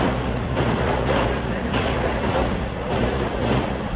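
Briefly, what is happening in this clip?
KiHa 40 diesel railcar running, its engine droning steadily under power with a low, even note.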